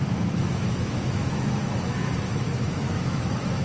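MTR M-Train standing at the platform with its doors shut, giving a steady low hum and rumble with no rise in pitch.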